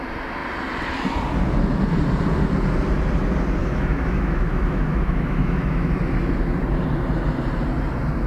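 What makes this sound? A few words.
jet engine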